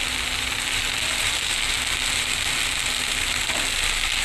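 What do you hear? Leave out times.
Moringa leaves sizzling as they are lightly sautéed in oil with onion and tomato, stirred with a wooden spatula. A few sharp knocks and scrapes of the spatula against the pan stand out.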